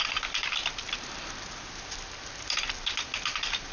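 Typing on a computer keyboard: a quick run of keystrokes at the start and another about three seconds in.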